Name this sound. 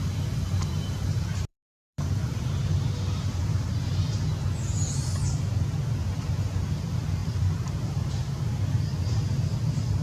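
rumble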